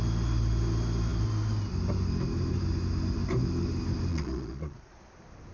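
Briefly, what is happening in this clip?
Outboard motor pushing a fishing boat along under way: a steady low drone whose pitch steps up and down several times with the throttle.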